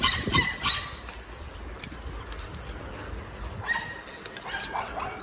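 Short animal calls, a few at the start and a few more near the end, over a steady low rumble.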